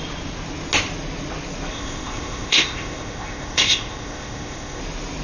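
A steel serving spoon chopping boiled potatoes on a stainless-steel plate, its edge striking the plate in three sharp clinks: about half a second in, near the middle, and a second after that.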